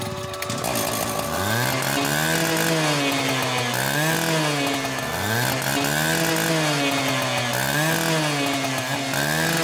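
A small engine revved up and let back down five times, about every two seconds.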